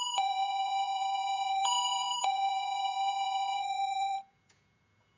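Front doorbell chime sounding 'ding-dong' twice, a higher note followed by a lower one each time. The notes ring on steadily, then cut off suddenly just before four and a half seconds in.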